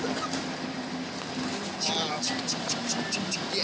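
Steady low hum inside a passenger van, with voices in the background and a run of sharp clicks and rustles from about halfway through as people move about between the seats.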